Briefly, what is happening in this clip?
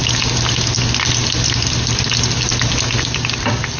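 Breaded chicken of the woods mushroom pieces deep-frying in hot oil in a pan: a steady sizzle with many scattered crackles and pops.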